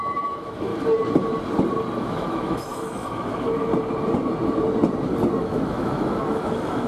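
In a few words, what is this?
diesel train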